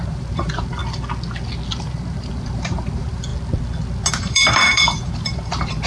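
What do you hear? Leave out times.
A dog chewing and licking a bacon cheeseburger off a plate.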